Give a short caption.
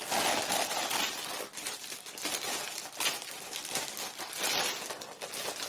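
Clear plastic packaging bag crinkling and rustling as hands work a latex mask out of it, with uneven surges and a few sharp crackles.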